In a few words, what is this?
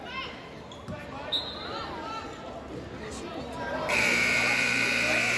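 buzzer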